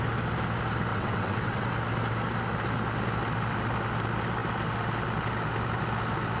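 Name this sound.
tractor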